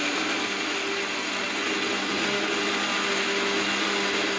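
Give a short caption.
Electric mixer grinder with a steel jar switched on and running steadily, grinding fresh coriander, mint, green chillies and garlic with a little water into a wet paste.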